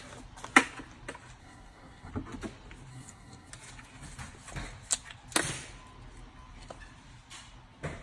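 Scattered light clicks and knocks of plastic motor-oil bottles being handled between pours, the sharpest about half a second in and a few more around the middle and near the end.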